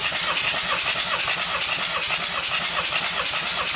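Starter motor cranking a VW Transporter T5's 1.9-litre AXB turbodiesel during a compression test of the fourth cylinder, the engine turning over with an even pulse of about four beats a second. The cylinder builds 31 kg/cm² on the gauge.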